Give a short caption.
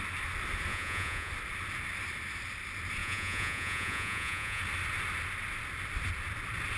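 Steady rush of skis running over packed, groomed snow at speed, with wind buffeting the camera's microphone.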